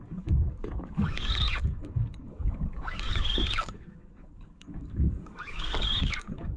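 Water slapping and swishing against the side of a drifting boat's hull, a swish every two seconds or so, over a low rumble of wind on the microphone.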